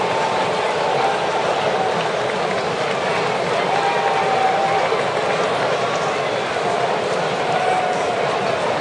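Steady crowd noise from a baseball stadium's stands: a constant din of many voices, with a few single voices calling out above it.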